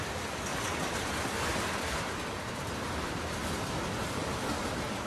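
Manifest freight train cars rolling past: a steady noise of steel wheels on the rails, with no locomotive engine tone.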